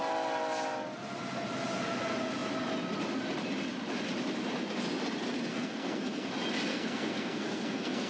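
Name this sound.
freight train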